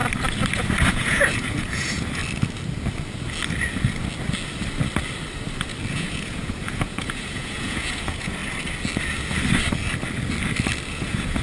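Skis and poles shuffling and crunching through deep powder snow, with irregular soft clicks and rustling.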